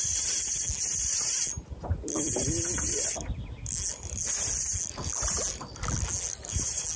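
Spinning reel cranked in bursts while a hooked fish is reeled in on a hard-bent rod: a high whir that pauses briefly twice. Low, uneven water and wind noise sits underneath.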